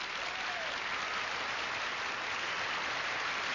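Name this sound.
audience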